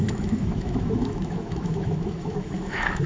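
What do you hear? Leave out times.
Muffled underwater sound from a camera in a waterproof housing.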